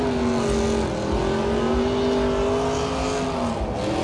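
Drag-racing pickup truck engines at full throttle during a quarter-mile pass: one steady, loud engine note that holds for most of the stretch, drops briefly near the end, then climbs again.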